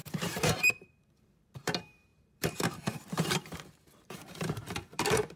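Handling noise: irregular clatter and knocks of Kirby vacuum attachments and a plastic bottle being moved about in a cardboard box, in several short bursts with brief pauses between them.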